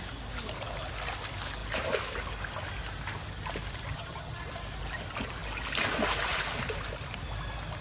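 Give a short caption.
Water splashing and sloshing as macaques swim and move about in a pool, with a series of louder splashes.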